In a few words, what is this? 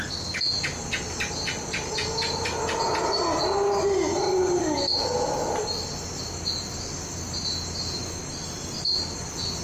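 howler monkey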